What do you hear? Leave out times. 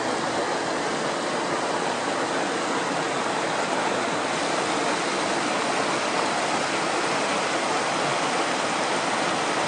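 Rushing mountain stream.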